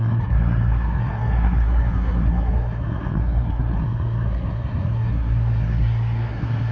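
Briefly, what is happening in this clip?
CrossCountry Voyager diesel multiple unit running into the platform and past close by, its underfloor Cummins diesel engines making a steady low drone.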